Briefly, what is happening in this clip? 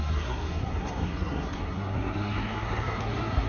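Road traffic on a street: cars passing in a continuous low rumble that swells and eases, with a couple of brief sharp ticks.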